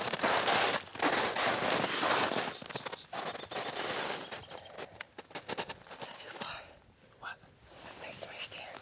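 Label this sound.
footsteps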